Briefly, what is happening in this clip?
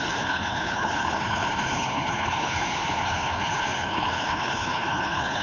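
Model gas-turbine engine of a radio-controlled turbine helicopter running at flight power: a steady high whine over rotor noise, its pitch sweeping up and down as the helicopter moves about.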